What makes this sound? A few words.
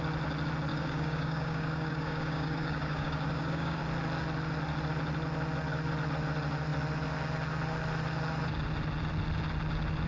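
drone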